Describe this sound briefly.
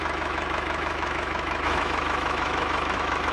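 Miniature toy tractor's steady engine-like running sound, an even fast chug, as it drives towing its trailer.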